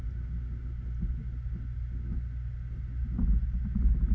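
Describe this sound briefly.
Steady low mechanical hum of pond equipment heard through the water on an underwater camera.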